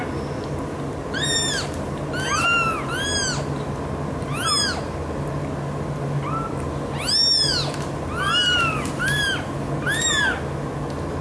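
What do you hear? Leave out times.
Newborn British shorthair kittens mewing: a string of short, high-pitched cries that rise and fall in pitch, coming irregularly.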